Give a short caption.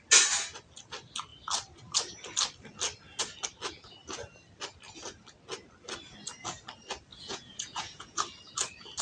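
Close-up chewing of rice and potato curry eaten by hand.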